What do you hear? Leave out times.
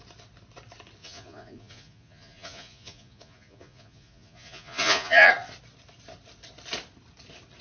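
Paper envelope being handled and torn open by hand: crackling and rustling paper.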